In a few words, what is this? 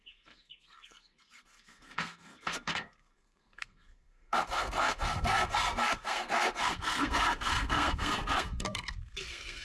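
hand saw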